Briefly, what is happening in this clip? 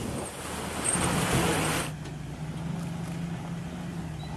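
Four-wheel drive towing an off-road camper trailer slowly over a rocky dirt track.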